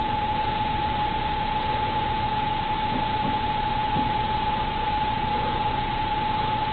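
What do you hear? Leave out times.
A steady, unchanging high-pitched tone held over constant hiss.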